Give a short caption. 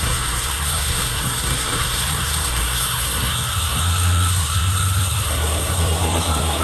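Tattoo machine running with a steady hum as the needle lines a design.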